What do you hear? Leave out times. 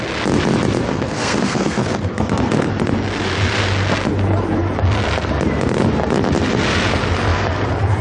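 Fireworks going off in a dense, continuous barrage of bangs and crackles.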